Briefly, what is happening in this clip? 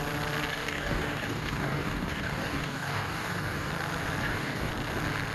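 Hexacopter's six electric motors and propellers heard from a camera mounted on the craft in flight: a steady multi-tone drone whose pitch wavers up and down as the motors change speed.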